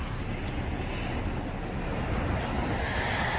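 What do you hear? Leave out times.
Steady low outdoor rumble with a faint hiss, with no distinct event standing out.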